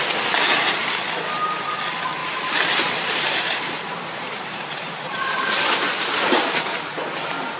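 Forest ambience: leaves and branches rustling in swells that come and go a few times, over a faint steady high hum.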